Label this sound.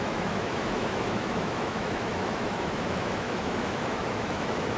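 waterfall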